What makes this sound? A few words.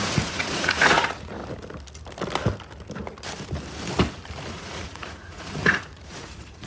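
rustling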